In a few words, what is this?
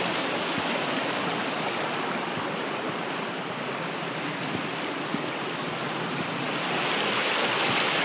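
creek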